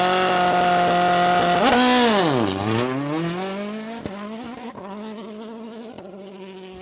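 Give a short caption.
Three rally cars leave a start line one after another.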